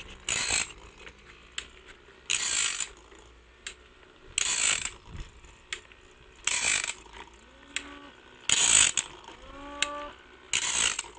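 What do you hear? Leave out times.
Automatic bandsaw blade sharpener working through the blade tooth by tooth.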